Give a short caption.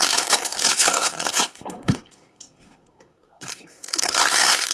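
Foil wrappers of football trading-card packs being torn open and crinkled, one pack after another.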